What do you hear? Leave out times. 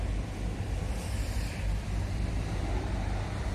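Scania R500 tractor unit's 13-litre inline-six diesel engine idling with a steady low rumble.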